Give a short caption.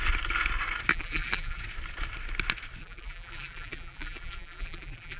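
Mountain bike riding fast down a rough dirt forest trail. A steady low rumble runs throughout, broken by frequent sharp rattles and clicks as the bike bounces over the ground.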